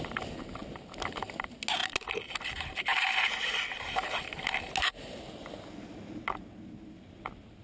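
Wind buffeting the camera microphone as a paraglider comes in to land on a grass slope. About one and a half seconds in, loud rustling and scraping with sharp clicks as the pilot touches down among the lines and harness. This stops about three seconds later, leaving a few faint clicks.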